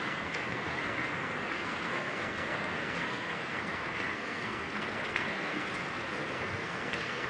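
Steady rushing noise of heavy rain over the railway station. Near the end a train horn sounds one held, steady note for about a second and a half.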